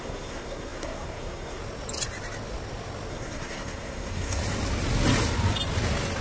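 A smartphone's frame being handled on a silicone repair mat: one sharp click about two seconds in and a scraping rustle near the end, over a steady low background rumble.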